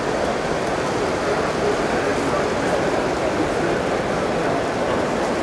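Steady crowd chatter in a large exhibition hall, with no single voice standing out.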